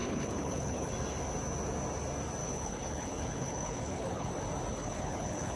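Monofilament extrusion line running: a steady mechanical hum and hiss with a constant high whine.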